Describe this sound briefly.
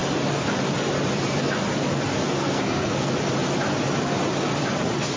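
Automatic wire mesh welding machine running: a steady mechanical din with a steady low hum underneath and occasional faint clicks.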